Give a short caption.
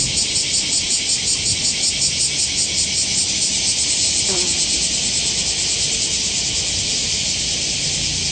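Loud, high-pitched chorus of singing insects, most likely cicadas, pulsing rapidly and evenly.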